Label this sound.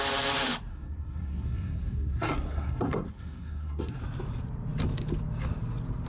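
cordless ratchet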